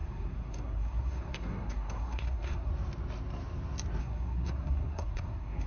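Thick white slime being squeezed and kneaded by hand, giving off irregular small pops and clicks as air pockets in it burst, over a steady low hum.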